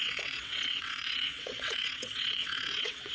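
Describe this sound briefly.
A dense chorus of many frogs calling at once: a continuous, pulsing din with no break.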